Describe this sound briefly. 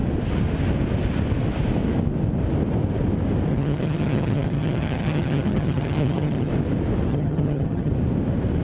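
Steady rush of wind on the microphone of a camera mounted on a hang glider in flight, swelling now and then.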